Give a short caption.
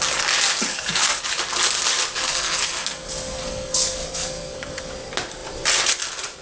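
A plastic piping bag crinkling and rustling in irregular bursts with sharp crackles as it is handled, over a faint steady hum.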